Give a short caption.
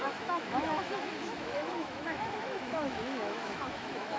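Grand Geyser erupting: a steady rushing hiss of water jetting and splashing down, with the overlapping chatter of many onlookers over it.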